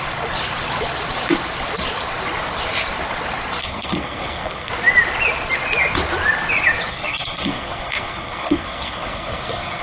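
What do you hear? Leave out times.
Steady rushing noise like a running stream.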